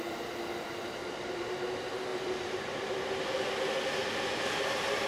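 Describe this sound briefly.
E257 series electric train pulling away from the platform: its inverter-driven traction motors whine in several tones that rise in pitch as it accelerates, growing louder as the cars pass.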